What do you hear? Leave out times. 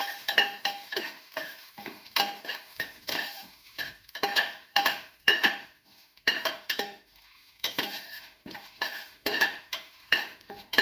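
Beef and vegetables sizzling in clarified butter in a metal pot while being stirred, the utensil scraping and knocking against the pot.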